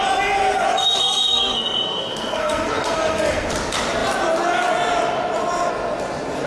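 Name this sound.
whistle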